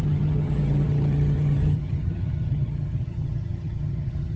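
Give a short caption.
Ferrari 246 GTS Dino's 2.4-litre V6 running as the car drives, heard from the cockpit. The engine note is steady.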